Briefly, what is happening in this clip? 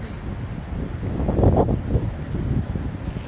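Steady rush of water falling down the walls of a 9/11 Memorial reflecting pool.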